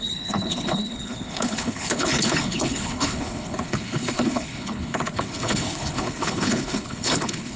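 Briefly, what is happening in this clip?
Plastic clicks, knocks and rustling from the wiring harness and a large touch-screen car radio being handled and fitted into a dashboard.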